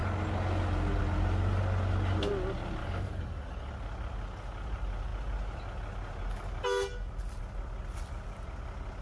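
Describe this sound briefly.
Heavy diesel engines of a bulldozer and dump truck running.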